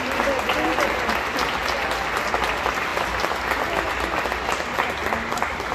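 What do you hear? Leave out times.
Audience applauding steadily, with voices mixed into the clapping.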